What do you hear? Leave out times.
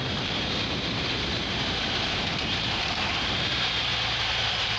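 BMW R1250 GS Adventure's boxer-twin engine running steadily on the move, mixed with wind rushing over the microphone.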